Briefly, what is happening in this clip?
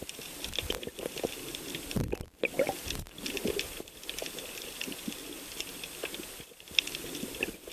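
Underwater ambience: low gurgling water noise with irregular crackling and scattered short clicks.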